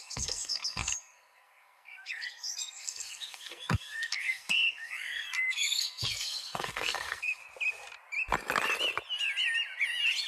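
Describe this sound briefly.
Small birds chirping continuously.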